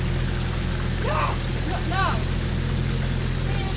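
A motor running steadily at an even low pitch, with a person shouting "No! No! No!" over it about a second in.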